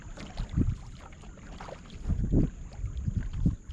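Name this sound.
canoe paddle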